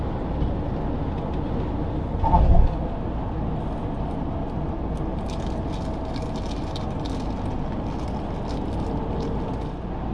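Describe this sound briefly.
Steady road and engine noise inside a moving Hobby motorhome's cab. Now and then it knocks and rattles.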